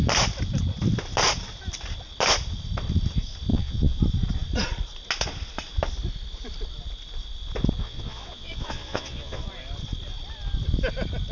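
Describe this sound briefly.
Handgun shots fired in irregular strings of sharp cracks, some in quick pairs, through the whole stretch.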